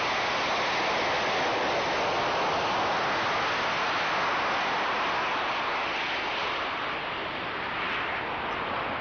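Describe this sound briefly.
Boeing B-52G Stratofortress's eight J57 turbojets at full takeoff power as the bomber lifts off and climbs away.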